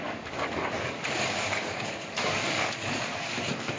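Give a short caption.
A backhoe loader's diesel engine runs while its bucket breaks down masonry walls, with rubble clattering and crashing down in many short impacts.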